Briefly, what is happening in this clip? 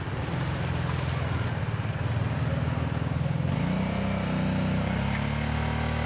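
ATV engine running at low, shifting revs as the quad picks its way over a steep bank.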